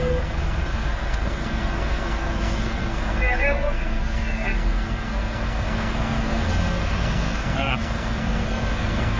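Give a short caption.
Heavy truck's diesel engine idling steadily while stopped at a motorway toll machine.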